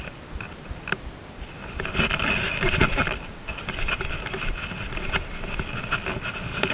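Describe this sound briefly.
Water splashing and sloshing around a stand-up paddleboard, with scattered light knocks on the board.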